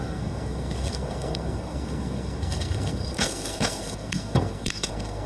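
Sticks knocking and cracking: a quick run of about seven sharp wooden knocks in the second half, as thin sticks are worked into a stick fence.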